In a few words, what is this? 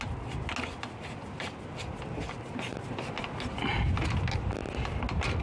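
radiator hose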